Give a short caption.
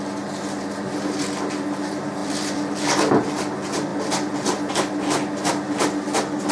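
Half a head of cabbage being grated on a plastic slicer-grater.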